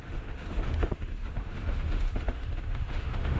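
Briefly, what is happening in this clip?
Mountain bike ridden down a dirt singletrack: tyres rolling and crunching over the dirt, the bike rattling, and wind buffeting the microphone as a low rumble.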